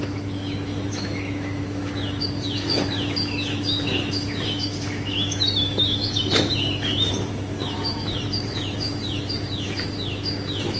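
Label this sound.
bird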